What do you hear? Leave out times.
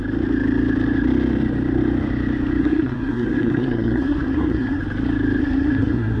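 Off-road vehicle engine running under load as it is ridden.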